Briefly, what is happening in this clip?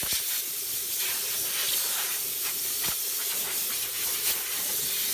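Compressed-air blow gun on an air hose hissing as it blows dust and dirt out of a car.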